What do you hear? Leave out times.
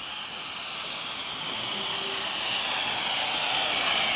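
Narrow-gauge K-36 2-8-2 steam locomotive No. 488 passing close by at slow speed with a freight train: a steady hissing noise of the engine and its running gear that grows louder as it draws level, easing a little as the tender goes by.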